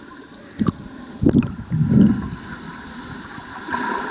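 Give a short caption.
Muffled underwater sound of a kayak being rolled in a pool: water swirling and sloshing as the paddle sweeps through, with several sharp clicks and knocks along the way.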